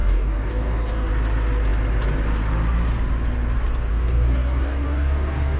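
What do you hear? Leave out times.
Deutz-Fahr AgroStar 6.61 tractor's diesel engine running steadily as the tractor drives, heard from inside the cab.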